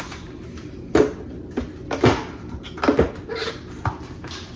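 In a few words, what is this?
blender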